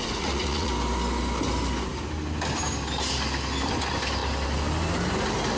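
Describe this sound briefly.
Automated side-loader garbage truck working its cart-lifting arm. The diesel engine revs up and falls back several times as the hydraulic arm cycles, with sharp bangs as the carts are slammed at the top to knock the trash loose and set back down.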